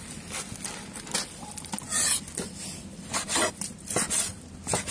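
Kitchen knife slicing raw pork on a wooden cutting board: soft cutting strokes and light taps of the blade on the board at irregular intervals.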